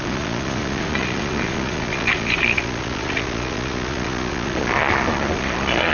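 Steady low electrical hum from the old recording's soundtrack, with a few faint clicks. Near the end a louder, noisy sound rises over it.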